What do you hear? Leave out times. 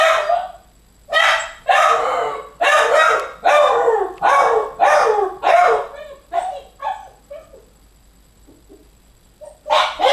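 Norwegian elkhound crying from his kennel in bursts of short yelping barks and whines, protesting at being shut in for the night. The calls come in several runs with short quiet pauses between them.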